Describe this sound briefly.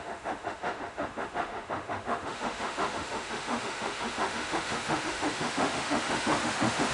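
NSWGR C36 class 4-6-0 steam locomotive 3642 working toward the listener.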